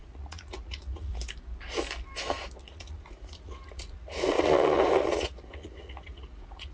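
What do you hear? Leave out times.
Close-miked eating of crab: sharp clicks and crunches of teeth biting on the shell, with wet chewing between them.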